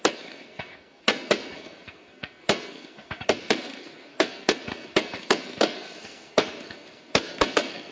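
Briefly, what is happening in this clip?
Aerial fireworks going off in a rapid barrage.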